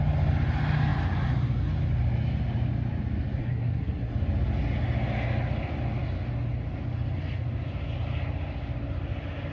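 Metra's EMD F40PHM-3 diesel locomotive pushing a commuter train away under power, its two-stroke prime mover giving a steady low drone that slowly fades as the train draws off.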